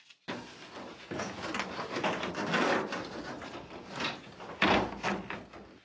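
Rustling, scraping and knocking of something being handled and pulled up through a freshly cut floor hatch. The sound is uneven, with short knocks, and begins less than half a second in.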